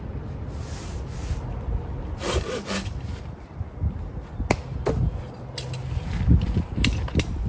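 Wooden sticks rubbing and scraping as poles are laid against a lean-to's ridge pole, with a few sharp wooden clicks in the second half over a low rumble that grows louder near the end.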